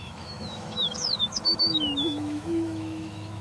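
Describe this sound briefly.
Greater prairie chickens booming: a string of short, low hooting moans, the males' courtship call on the lek.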